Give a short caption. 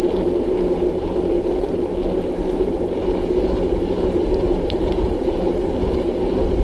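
Wind rumbling steadily on the microphone of a moving bicycle, with a constant low hum running underneath it.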